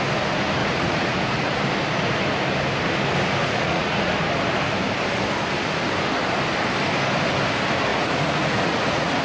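Steady, even rushing background noise of a large exhibition hall, with no rhythm or distinct events.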